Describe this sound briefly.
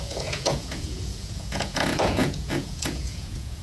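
Light plastic clicks and knocks of a USB cable and a plug-in power adapter being handled and plugged in.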